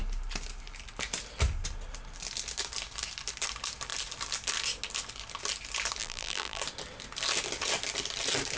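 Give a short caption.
Crinkling and tearing of a foil trading-card pack wrapper being opened by hand.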